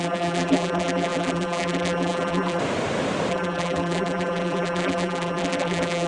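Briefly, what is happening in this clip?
Loud, steady rush of white water from a river waterfall pouring over a ledge.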